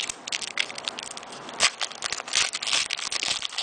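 Foil trading card pack being crinkled and torn open by hand: an irregular run of sharp crackles, loudest about two seconds in.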